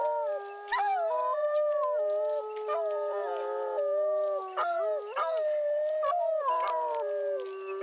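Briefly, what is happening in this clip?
Two wolf-like canines howling together in overlapping long, held notes. One voice stays steady and lower while the other slides and wavers in pitch above it.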